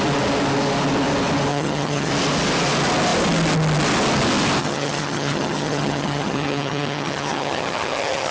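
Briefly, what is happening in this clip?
Twin turboprop engines of an E-2 Hawkeye running with a steady drone over heavy wind rush on the flight deck, just after the aircraft's arrested landing.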